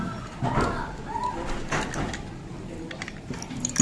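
A few light metal clicks and knocks as a blind rivet is fitted into a hand riveter, with a faint short pitched call in the background, like a bird's.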